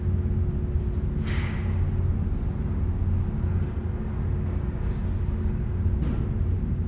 Calgary +15 Steven Ave bridge
sound of the bridge on the +15 walkway Calgary